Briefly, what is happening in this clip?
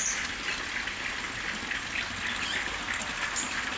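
Birds in an aviary chirping and calling.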